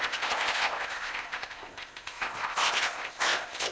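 A large sheet of flip-chart paper rustling and crinkling as it is lifted and turned over the top of the pad. It comes as a run of crackly rustles, loudest near the end.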